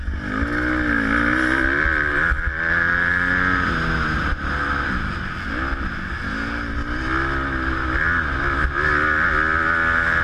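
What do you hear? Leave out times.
Honda motocross bike engine revving hard and dropping back over and over as it is shifted and throttled, heard from a helmet-mounted camera with wind rush on the microphone.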